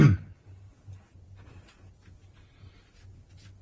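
A man clears his throat once, briefly, at the very start, with a falling pitch. After that there are only faint soft rustles and a few small clicks.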